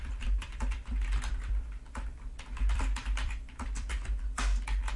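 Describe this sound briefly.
Typing on a computer keyboard: irregular runs of keystrokes.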